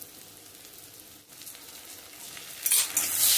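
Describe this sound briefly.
Chopped onion and green chillies frying in hot oil in a kadai, sizzling. The sizzle starts suddenly and loud, settles to a quieter steady frying with a spatula stirring the pan.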